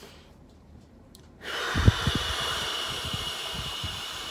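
A person's long, forceful exhale blown out through pursed lips, starting abruptly about one and a half seconds in and lasting about four seconds, with a few low puffs of breath hitting the microphone at its start.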